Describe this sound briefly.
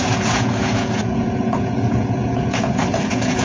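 A metal whisk and spoon clinking and scraping against a ceramic bowl while flour and water are mixed into a thick batter. The clinks come irregularly over a steady background hum.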